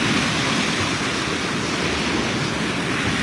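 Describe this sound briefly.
Surf: small waves breaking and washing onto the shore.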